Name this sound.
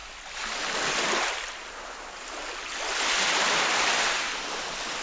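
ocean waves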